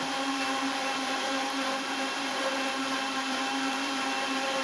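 Countertop blender running steadily, blending frozen fruit and water into a smoothie: a loud, even motor whine.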